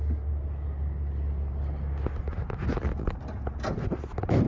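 Clicks and rattles of a plastic dog crate's wire door being worked open on a pickup truck's bed, loudest near the end, over a low steady rumble.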